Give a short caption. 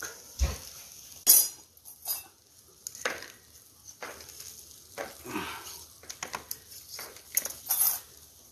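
Scattered clinks and knocks of metal skewers, grill tray and plates being handled while grilled chicken tikka is served.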